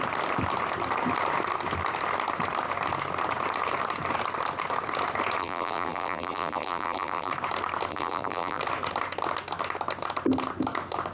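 Audience applauding, a dense steady clatter of many hands clapping that thins out near the end.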